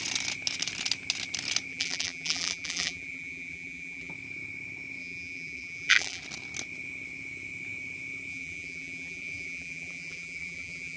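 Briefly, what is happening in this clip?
A steady high-pitched drone of night insects, with bursts of dry clicking and crackling as kittens bat at and scuffle with a cicada on wooden floorboards.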